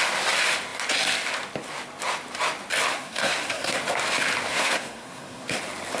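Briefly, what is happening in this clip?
Metal spoon stirring crumbly Oreo cookie crumbs into sticky marshmallow creme in a plastic mixing bowl.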